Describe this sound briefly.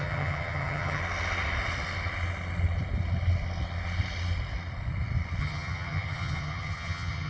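John Deere 6930 tractor's six-cylinder diesel engine running steadily under load while pulling a cultivator through the soil, fading as the tractor moves away.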